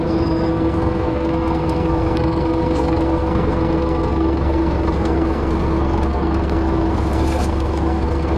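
City bus engine running with a steady drone, heard from inside the passenger cabin: a low rumble under a constant hum.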